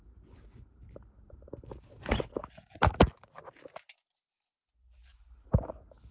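Plastic DVD case being handled and opened: rustling handling noise with a few sharp plastic clicks between one and a half and three seconds in, and one more click near the end.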